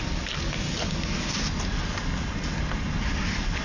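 Low, steady rumble of wind buffeting the camera microphone, with a few sharp clicks of footsteps on the platform paving.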